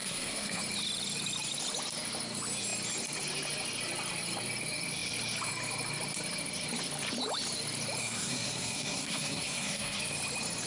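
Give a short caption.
Swamp chorus of frogs and insects.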